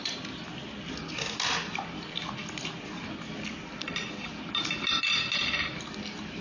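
Chopsticks clicking and tapping against a ceramic plate while cooked octopus in chili sauce is chewed and pulled apart by hand, with wet, sticky sounds. A quick cluster of sharp clicks about five seconds in is the loudest part.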